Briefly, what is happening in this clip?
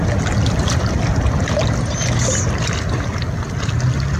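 Shallow seawater lapping and trickling among rocks, with scattered small ticks and splashes over a steady low rumble.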